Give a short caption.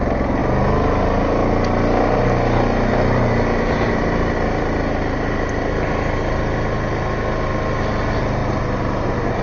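Single-cylinder engine of a 2017 Yamaha Grizzly 700 ATV running steadily while riding, its pitch rising and falling slightly with the throttle.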